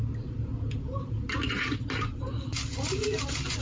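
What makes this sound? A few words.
spice shaker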